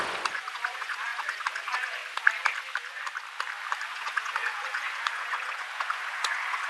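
Coyote lapping water from a tub: a quick, irregular string of small wet clicks.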